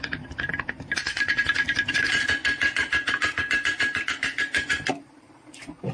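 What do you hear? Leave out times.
A few clinks against a glass bowl.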